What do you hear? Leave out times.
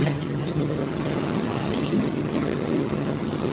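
Water lapping and slapping against a drifting boat's hull, with wind buffeting the microphone and a few short knocks.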